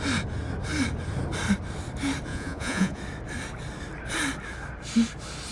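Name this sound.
gasping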